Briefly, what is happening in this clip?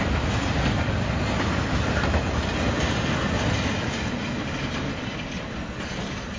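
Freight train of double-stack container cars rolling past at close range, a steady loud rumble of wheels on rail.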